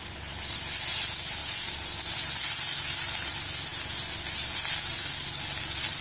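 Chopped fenugreek (methi) leaves sizzling steadily in hot oil in a steel kadai as they are stirred, sautéed briefly to drive off their moisture.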